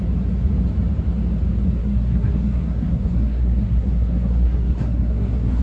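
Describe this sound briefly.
Steady low hum and rumble inside a CTA 5000-series rapid-transit car stopped at a station.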